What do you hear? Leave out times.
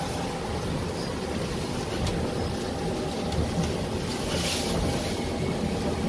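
Wolmi Sea Train running along its elevated track, heard from inside the car: a steady low rumble with a few faint clicks and knocks scattered through it.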